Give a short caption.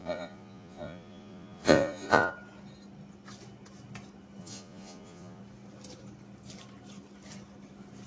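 Sharp metallic clinks and knocks against a stainless steel bowl as dough is handled over it.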